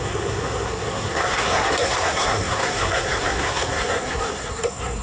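Steel spoon stirring and scraping thick frying tomato-onion masala in an aluminium pot, over the steady hum and whine of an induction cooktop. The scraping starts about a second in and eases off near the end.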